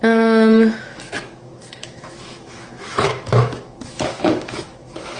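A woman's brief held "hmm" about half a second in, then rustling, light knocks and clicks as products and packaging from an unboxing are handled.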